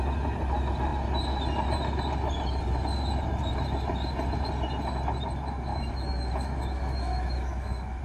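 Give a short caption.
Crawler bulldozer working sand: its diesel engine running steadily under load, with high squeaks from the steel tracks.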